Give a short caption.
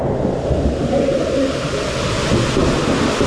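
Steady rush of flowing water in an indoor water-park hall, growing slowly louder toward the top of a water slide.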